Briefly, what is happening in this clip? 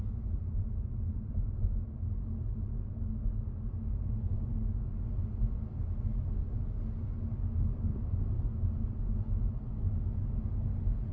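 Steady low rumble of a moving car's engine and tyres on the road, heard inside the cabin.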